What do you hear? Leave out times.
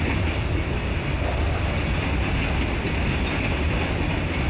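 CSX freight train rolling past at speed, its steel wheels on the rails making a steady, loud, low-heavy noise.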